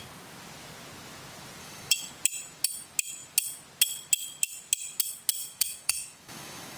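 A metal tent stake being hammered into the ground: about a dozen sharp, ringing metallic blows at roughly three a second, starting about two seconds in and stopping after about four seconds.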